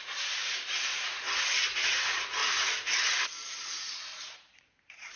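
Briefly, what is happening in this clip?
Hand sanding with sandpaper on a steel dagger blade.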